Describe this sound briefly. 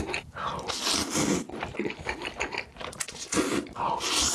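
Close-miked eating: biting into a steamed soup dumpling and pieces of fried stuffed bread, and chewing, with irregular bites and mouth sounds throughout.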